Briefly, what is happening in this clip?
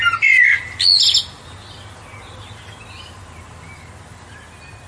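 European robin singing.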